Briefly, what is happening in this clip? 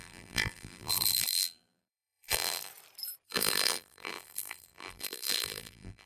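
Loose metal nails clattering and clinking against each other and the pot and plate, in a series of sharp separate rattles and clicks, some with a short metallic ring.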